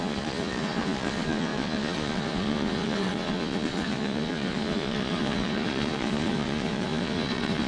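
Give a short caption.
Freight train of BNSF covered hopper cars rolling past close by: a steady rumble of steel wheels on rail, with a rhythmic clickety-clack as the wheel sets cross rail joints and slow swells in loudness as each car goes by.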